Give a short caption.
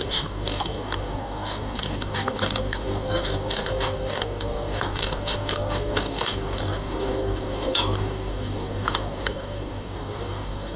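Scissors snipping through folded green colour paper to cut out a leaf shape: a run of small cuts and paper rustles, with a few sharper clicks of the blades, over a steady low hum.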